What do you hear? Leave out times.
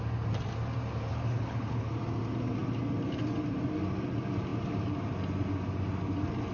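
Truck's diesel engine running steadily while the truck drives slowly, heard from inside the cab as a constant low drone.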